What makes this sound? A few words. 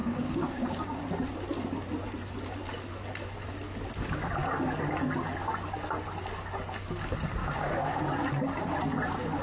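scuba bubbles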